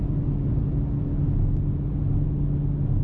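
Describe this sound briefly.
Car engine running with a steady drone.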